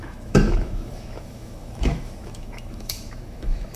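A few soft knocks and rustles from cardboard trading-card boxes being handled, with a sharper click near the end and quiet between them.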